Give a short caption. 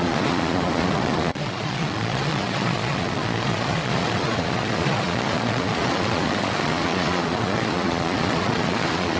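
River rapids rushing over rocks, a steady dense roar of white water with two brief dips in level.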